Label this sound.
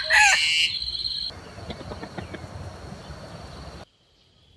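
rooster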